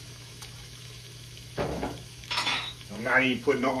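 Flour and oil sizzling faintly in a stainless steel Instant Pot insert on sauté, the flour cooking in the fat to thicken a gravy. About two seconds in there is a knock and scrape of a spoon against the pot. In the last second a man's voice is heard briefly, without clear words.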